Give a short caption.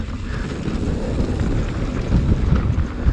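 Wind rushing over the helmet or chest camera's microphone on a fast mountain-bike descent, with tyres rolling over dirt and loose stones and the bike knocking and rattling over bumps.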